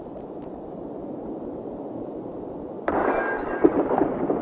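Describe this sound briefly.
Mantis shrimp's club strike, as heard on a documentary soundtrack: a steady low rumble.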